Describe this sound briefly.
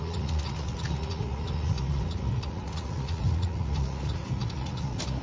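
Car driving, heard from inside the cabin: a steady low rumble of engine and road noise, with scattered light clicks.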